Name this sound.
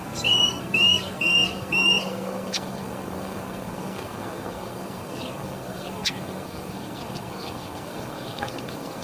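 songbird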